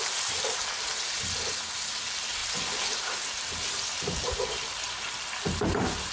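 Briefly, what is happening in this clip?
Onions, green chilli and ginger-garlic sizzling in oil in a non-stick wok, with soy sauce and white vinegar just stirred in, and a wooden spatula scraping the pan.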